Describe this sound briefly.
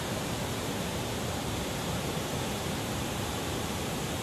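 Steady rushing of waterfalls pouring into a lake.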